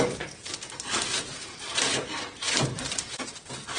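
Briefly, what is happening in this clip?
Bark being scraped off pine logs with a long-handled hand scraper: repeated rough scraping strokes of the steel blade on wood.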